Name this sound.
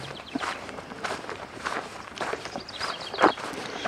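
footsteps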